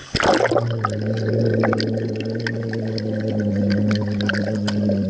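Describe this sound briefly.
A splash as the camera goes under the pool's surface.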